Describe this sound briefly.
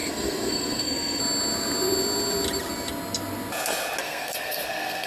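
Monoprice MP Select Mini 3D printer's stepper motors driving its axes, moving the build plate.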